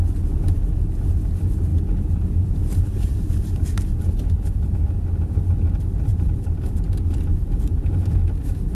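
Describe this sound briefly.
Car driving along snow-covered streets, heard from inside the cabin: a steady low rumble of engine and tyres.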